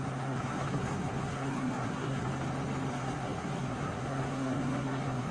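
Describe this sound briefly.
Caterpillar D9 bulldozer's diesel engine running at a steady idle, an even low drone that holds the same speed throughout.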